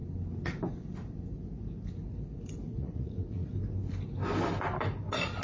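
Knife and fork clinking and scraping on a plate a few times, with a pair of clicks about half a second in and a cluster near the end, over a low steady hum.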